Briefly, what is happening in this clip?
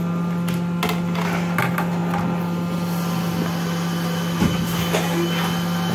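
SMD hot-air rework station blowing with a steady hum while a small surface-mount component is desoldered from a motherboard.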